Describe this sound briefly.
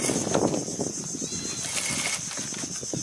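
Seaweed being stripped by hand from its rope, the rope pulled through a small hole in a wooden post.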